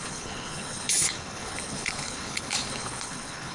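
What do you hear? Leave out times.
Steady high-pitched drone of jungle insects over an outdoor hiss.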